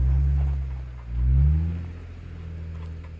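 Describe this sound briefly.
Jeep Wrangler engine crawling over a rocky trail in four-low, first gear.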